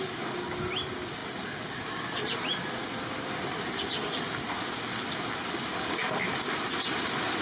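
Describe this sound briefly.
Outdoor ambience.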